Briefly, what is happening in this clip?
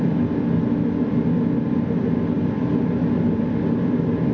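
Steady loud drone of a running blower.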